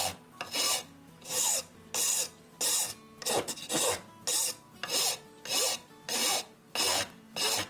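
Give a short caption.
Hand filing of wood.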